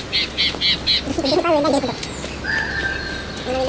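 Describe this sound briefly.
Birds calling.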